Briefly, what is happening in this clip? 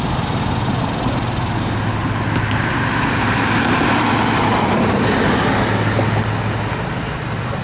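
Road traffic: a steady low engine hum throughout.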